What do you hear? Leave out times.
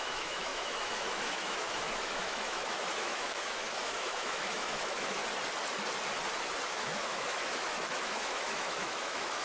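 Shallow river running over a gravel and pebble bed: a steady, even rush of flowing water.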